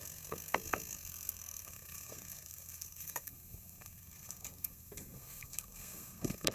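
Boat's outboard motor idling, a steady low hum, with a few sharp knocks and clicks scattered through it, the two loudest close together near the end.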